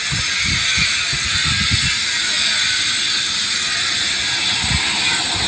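Steady outdoor background hiss, with a few soft low thumps scattered through it.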